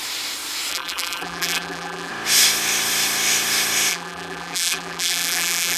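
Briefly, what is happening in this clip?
Airbrush hissing in short bursts as gray paint is sprayed onto a plastic model cockpit. Under it an airbrush compressor hums, stopping and starting a few times.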